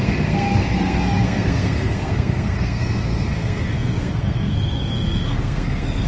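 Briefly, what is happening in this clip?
Diesel-hauled passenger train passing a level crossing.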